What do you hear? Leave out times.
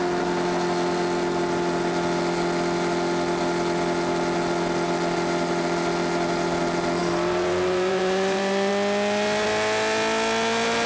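Honda CBR1100XX Super Blackbird's inline-four engine running loud through a Takkoni exhaust with straight pipes in the mufflers, heard from under the seat while riding.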